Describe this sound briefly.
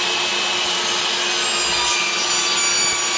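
Table saw running with a steady hum while its blade slowly cuts through a stained wooden chair-back upright held upright in a jig.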